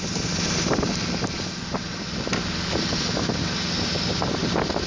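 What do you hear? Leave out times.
Wind buffeting the microphone on a sailing yacht under way, with a steady low hum underneath and scattered brief knocks.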